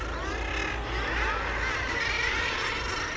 North Sunderland, UK - guillemot colony ...
Staple Island ... Farne Islands ... wall to wall nesting guillemots ... background noise from people ... boats ... cameras etc ... bird calls from kittiwakes ... young guillemots making piping calls ... warm sunny day ... parabolic ...
Seahouses, UK